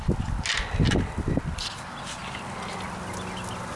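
Low thumps and knocks over the first two seconds as the wooden door of the quail hut is opened and the camera is handled. After that only a faint steady low hum remains.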